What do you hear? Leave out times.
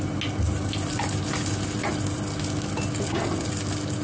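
Ghee melting and sizzling in a small nonstick frying pan over a gas flame, with scattered small crackles and pops.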